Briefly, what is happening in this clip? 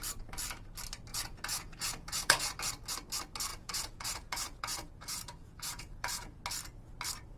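Husky quarter-inch ratchet with a 12-point socket clicking in rapid, even runs as the clutch pressure plate bolts are run down onto the flywheel.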